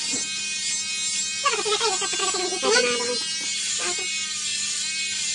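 Handheld electric shaver buzzing steadily as it is run over a man's bald scalp, finishing a head shave.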